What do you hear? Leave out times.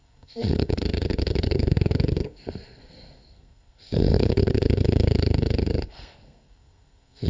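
French bulldog snoring in its sleep.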